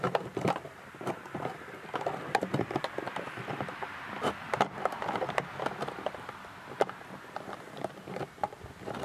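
Clear vinyl hose being fed down into an empty plastic soda bottle, rubbing and tapping against the thin plastic walls with irregular clicks and knocks as it coils in the bottom.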